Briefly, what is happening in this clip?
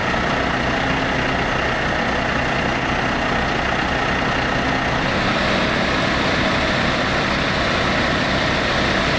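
Fire engine's heavy diesel engine running steadily.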